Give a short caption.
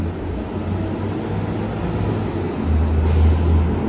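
Old CCC garbage truck's diesel engine running as the truck slows and pulls up.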